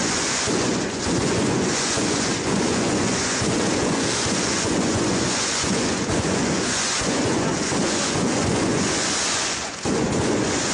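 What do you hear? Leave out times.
Aerial fireworks display: shells bursting overhead in rapid, near-continuous bangs and crackles.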